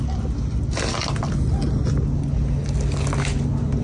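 Footsteps crunching on dry needle litter, twice, about a second in and again around three seconds in, over a low steady hum.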